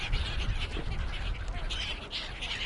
Náplavka, Feeding of gulls and swans - AIR VERSION
Feeding of gulls and swans in freezy sunday afternoon in the bank of Smíchov. (air version)
23 November 2008, 18:20